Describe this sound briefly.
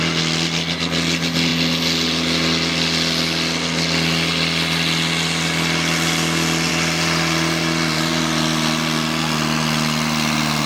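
Valmet tractor's diesel engine running flat out under heavy load as it drags a pulling sled, holding a steady high note.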